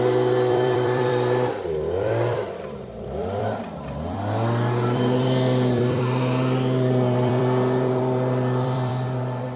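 An engine or motor running with a steady hum. Its pitch sags and recovers three times in quick succession about two seconds in, then it runs on steadily.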